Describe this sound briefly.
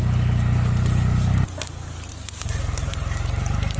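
Burning charcoal crackling and snapping under a grill, over a steady low rumble.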